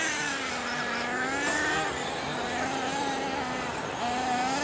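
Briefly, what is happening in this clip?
Several radio-controlled monster trucks racing, their motors running at high pitch and rising and falling constantly as they accelerate and slow through the course.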